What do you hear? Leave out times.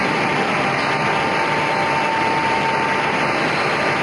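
Homag KL 26 Optimat double-sided edgebanding machine running.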